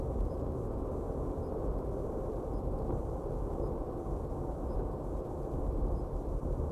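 Steady road and engine rumble inside a moving car's cabin, picked up by a dashboard camera, with no sudden sounds.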